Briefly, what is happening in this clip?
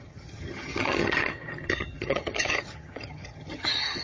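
A tiny spoon clinking and scraping against miniature cooking pots and utensils in scattered, irregular taps.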